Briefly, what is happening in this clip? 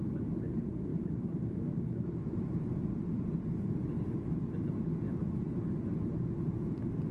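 Passenger airliner's engines and airflow making a steady low rumble that holds an even level throughout.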